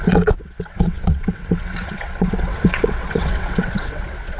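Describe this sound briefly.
Water heard underwater through a waterproof camera housing: muffled sloshing and rumbling, with frequent irregular knocks and taps as the swimmer moves the camera.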